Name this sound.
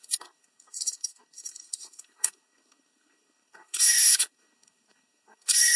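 cordless drill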